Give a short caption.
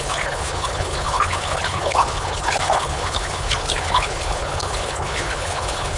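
Gentle waves lapping and gurgling, a continuous patter of small splashes and trickles, over a low steady hum.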